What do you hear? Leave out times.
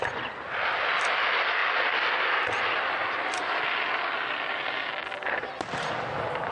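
Fireworks display.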